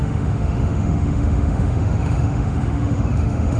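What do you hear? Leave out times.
Steady city street noise: a continuous rumble of traffic with a faint steady hum.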